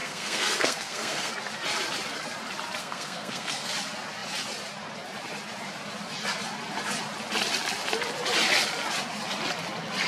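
Dry leaves rustling and crackling in short bursts every second or two as a monkey moves about and handles the leaf litter, over a steady outdoor background.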